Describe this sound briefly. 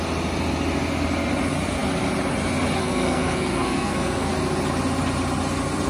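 Doosan DH150W-7 wheel excavator's diesel engine running steadily while the boom and arm are worked.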